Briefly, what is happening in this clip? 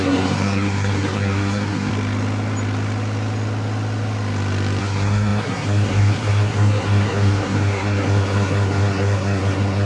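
Engine of a small crawler loader running under load as it digs and pushes earth.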